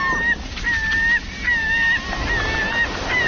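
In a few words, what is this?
animal call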